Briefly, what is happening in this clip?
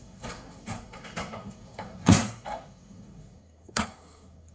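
A few short knocks and clatters of something being handled.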